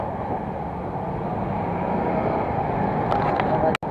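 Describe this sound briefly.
Street traffic noise with motorcycle engines running and passing.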